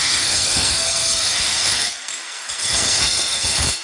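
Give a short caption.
Angle grinder cutting through a PVC pipe to shorten it by about half a centimetre.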